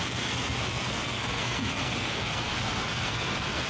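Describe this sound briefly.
Steady rush of water pouring through the dam, an even loud hiss with a low steady hum underneath.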